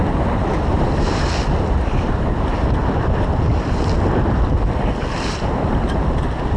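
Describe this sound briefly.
Wind buffeting the microphone over the rush of water along the hull of a Pearson Triton sloop sailing through chop, with a few brief louder rushes of water.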